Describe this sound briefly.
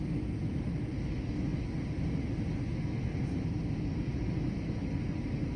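Steady cabin noise of a jet airliner on its low approach: engine and airflow rumble with a faint steady whine above it.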